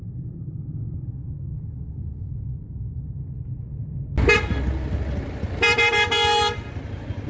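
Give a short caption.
Low road and engine rumble inside a moving car.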